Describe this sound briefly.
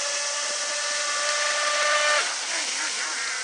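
Electric RC speedboat's water-cooled 3060kv brushless inrunner motor whining at high speed as the boat runs across the water.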